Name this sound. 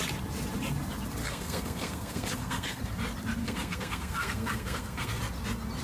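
dog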